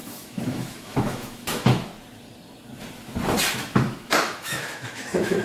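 Footsteps and handling knocks in a small room as a person walks up to a refrigerator: several separate thuds at irregular spacing.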